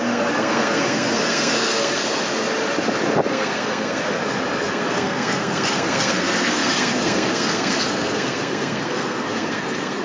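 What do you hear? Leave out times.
Freight train of open wagons hauled by an ÖBB electric locomotive passing close by.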